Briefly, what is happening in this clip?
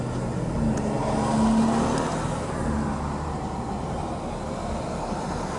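Road traffic: vehicle engines running and passing.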